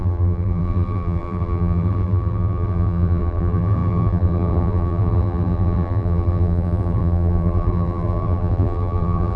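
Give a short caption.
Toronto Rocket subway train heard from inside the car as it runs through the tunnel, a steady low rumble of wheels and running gear.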